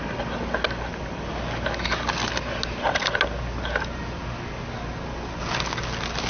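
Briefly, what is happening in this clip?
Plastic-wrapped packs of toilet paper being handled and moved, the wrapping crinkling and rustling in irregular bursts, with a few sharp knocks.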